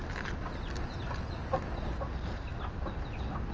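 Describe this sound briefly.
Chickens clucking on and off, mixed with the crackle and rustle of coconut-leaf strips being woven by hand.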